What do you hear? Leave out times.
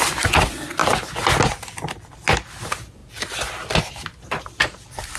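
Magazine pages being leafed through by hand.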